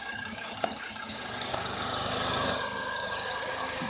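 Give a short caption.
Farm tractor's diesel engine running at idle with some rattle, a few sharp clicks over it.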